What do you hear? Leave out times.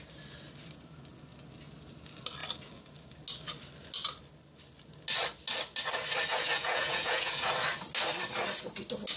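Pancake batter and butter sizzling on a hot electric griddle as batter is spooned on, with a metal spoon clinking against the glass bowl and griddle.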